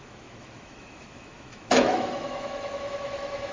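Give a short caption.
A few light metallic clicks and taps.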